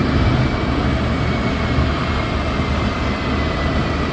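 NMBS/SNCB class 18 electric locomotive humming at low speed, a steady low rumble with a faint high whine that drifts slightly lower in pitch.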